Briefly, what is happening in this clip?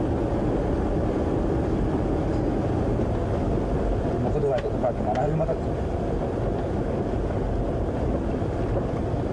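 Steady road and engine noise inside the cabin of a moving van.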